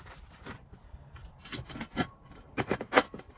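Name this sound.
power drill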